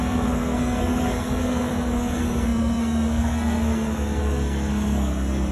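A motor vehicle driving, its engine hum and road noise running steadily while the engine tone sinks slowly.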